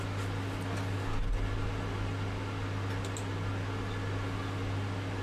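Steady low hum of a small room, with one dull low thump about one and a half seconds in and a few faint small clicks around three seconds in, from hands handling small parts on a desk while square nuts are fitted into a plastic 3D-printer LCD housing.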